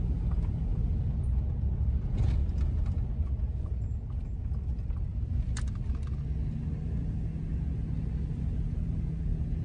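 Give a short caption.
Car cabin noise while driving: a steady low rumble of engine and tyres on the road.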